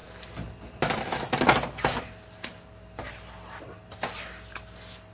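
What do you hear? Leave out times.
Tongs stirring and scraping eggs with bacon and hash browns in a nonstick frying pan.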